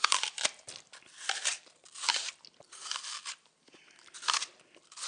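A crisp apple being bitten into and chewed: a loud crunchy bite right at the start, then a run of irregular crunching chews.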